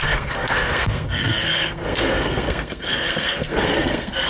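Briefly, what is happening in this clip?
Mountain bike rolling along a dirt trail: irregular knocks, clicks and rattles of the bike over bumps, with tyre noise on the dirt.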